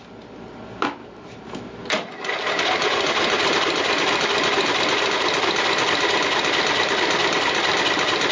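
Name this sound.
mower engine starter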